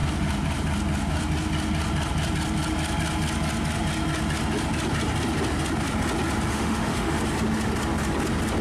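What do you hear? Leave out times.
WDM3A-type Alco diesel locomotive engine running with a steady low throb as it hauls a passenger train toward the listener. It grows steadily louder as the locomotive draws up close.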